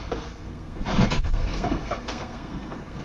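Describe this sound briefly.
A person getting up from a desk and moving off.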